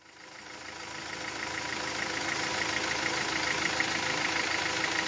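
An engine running at a steady idle with a rapid regular knocking pulse. It fades in from silence over the first second or two.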